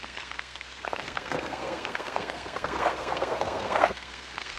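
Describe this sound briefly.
Film projector running.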